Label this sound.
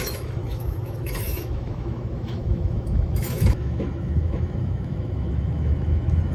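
metal clinks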